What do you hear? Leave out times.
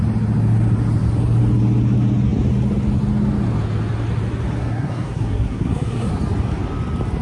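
Road traffic driving past at a railroad crossing: cars, trucks and an SUV towing a trailer.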